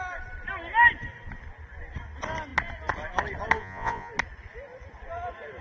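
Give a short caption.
Small-sided football match sound: players' distant calls and shouts.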